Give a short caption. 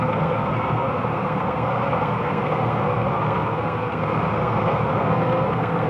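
Steady drone of many engines from a column of mechanised artillery and military vehicles rolling past, heard through a dull, narrow-band 1939 broadcast recording.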